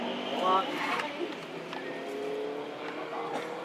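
A motor vehicle going past, its engine note falling slowly over about three seconds. A short shout comes just before it starts.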